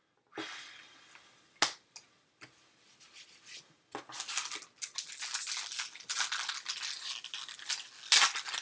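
Foil wrapper of a Bowman Jumbo baseball card pack crinkling and tearing as it is ripped open, with two louder rips near the end. Before that, a few soft rustles and one sharp click of cards being handled.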